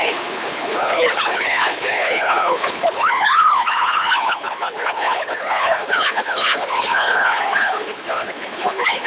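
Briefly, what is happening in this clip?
Churning white water rushing and splashing around a river-rapids ride raft, a steady hiss throughout. Riders' voices call out over the water.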